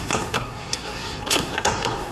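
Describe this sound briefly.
Hand ratchet wrench clicking in short runs as it tightens the negative terminal clamp on a car battery, with light taps of the tool on the metal.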